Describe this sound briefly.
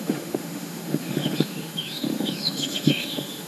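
Small birds chirping in quick, twittering calls that come in a few bouts.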